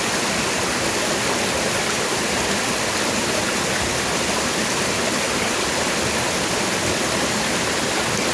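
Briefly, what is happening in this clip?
A shallow, rocky mountain stream running over boulders and small cascades: a steady rush of water.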